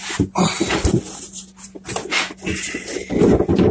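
Hollow plastic toddler-bed rails being handled and fitted together, with irregular knocks and scrapes, several in quick succession near the end.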